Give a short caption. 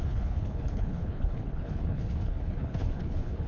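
Steady low rumble inside a car's cabin as it drives on a snow-covered road: engine and tyre noise.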